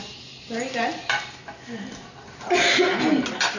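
Ceramic dishes clattering as small bowls are set down on plates on a stone counter, with a sharp, loud clatter just before two and a half seconds in. Short bits of a child's voice come before and after it.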